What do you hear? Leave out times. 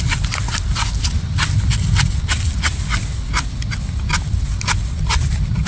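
Small knife scraping soil off the stems of freshly picked porcini mushrooms: a quick, irregular run of short, dry scrapes and clicks over a low rumble.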